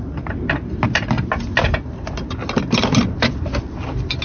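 Battery hold-down bracket clicking and rattling against the battery case and tray as a gloved hand works its hook into place: a string of irregular light clicks, bunched in two clusters.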